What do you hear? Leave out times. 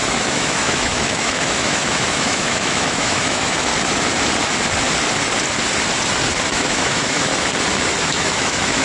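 Steady rushing noise of a flash-flood torrent of muddy water pouring through streets.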